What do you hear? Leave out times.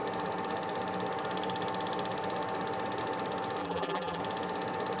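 Super 8 film projector running.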